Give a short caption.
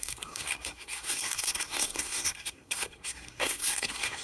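Hands opening a small printed cardboard product box.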